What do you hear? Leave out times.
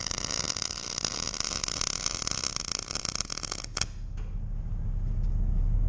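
Stick-welding arc crackling: five short tack welds in quick succession.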